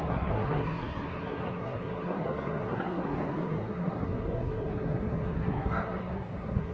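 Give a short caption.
Steady low drone of a passing RoRo cargo ship's machinery, with a constant low hum under a rushing noise.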